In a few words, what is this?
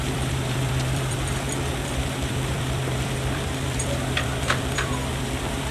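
griddle sizzle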